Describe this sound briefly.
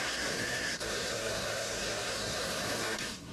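Electric dog-grooming clippers running with a steady hum while shaving a matted coat.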